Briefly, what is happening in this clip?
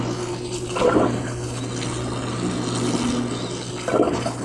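Panda XPB45 twin-tub washing machine running: a steady motor hum with water moving in the tub.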